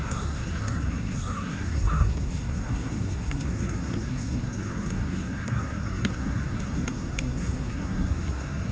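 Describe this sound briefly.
Four-week-old Shiba Inu puppies squeaking and whimpering while they nurse, in many short high cries that bend up and down, over a low steady outdoor rumble.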